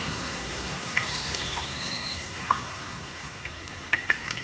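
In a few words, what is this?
rain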